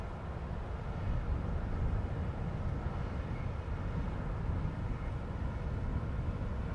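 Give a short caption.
Steady low rumble with a faint, steady mechanical hum above it.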